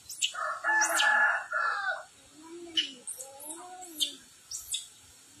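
Birds calling: one long, harsh call begins about a second in, followed by shorter, lower calls that rise and fall and a few brief high chirps.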